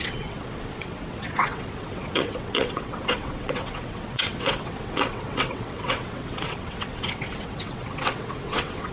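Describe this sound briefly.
Close-miked chewing of crisp raw cucumber slices: a person biting and crunching through the slices, a run of irregular short crunches.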